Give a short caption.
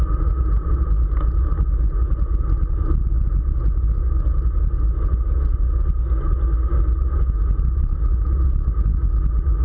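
Steady wind rumble on the microphone of a camera riding along on a road racing bicycle at speed, with an even hum above it that does not change.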